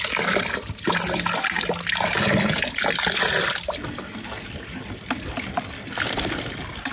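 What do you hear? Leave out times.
Water pouring from a stone spring's spout into a metal basin, splashing over apple slices being rinsed by hand.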